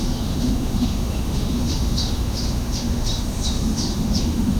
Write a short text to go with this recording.
awake of the city. this is a general soundscape of every awake, no surprise: birds.